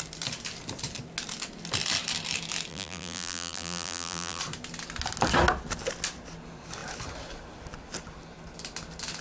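Plastic airsoft BBs rattling and clicking as an airsoft magazine is loaded by hand, in quick runs of small clicks, with one louder knock just before five and a half seconds in.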